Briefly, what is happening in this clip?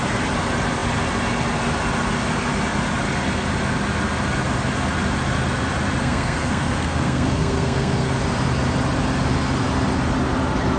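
Claas Lexion 760 combine harvester running steadily while standing, its engine and belt-driven pulleys turning in an even drone.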